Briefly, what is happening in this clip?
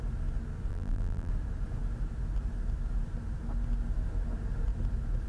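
A car driving, heard from inside: a steady low rumble of engine and road noise with a faint constant hum.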